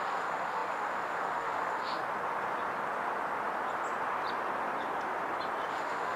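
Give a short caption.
Steady rushing outdoor background noise, with scattered short, high chirps of black-capped chickadees at a seed feeder, a few in quick clusters.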